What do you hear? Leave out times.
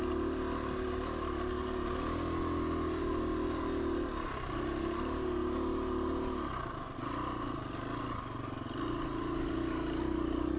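A KTM 250 enduro dirt bike's single-cylinder engine running on the trail, its pitch rising and falling as the throttle is rolled on and off, with brief dips where the rider backs off.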